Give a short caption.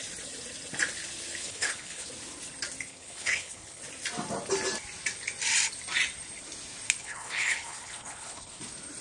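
People eating rice by hand: fingers squishing and mixing moist rice on steel plates, with wet chewing and lip-smacking in short, irregular clicks.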